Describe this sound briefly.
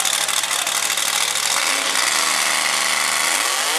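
Lifted mud trucks' engines running hard at full throttle during a truck pull.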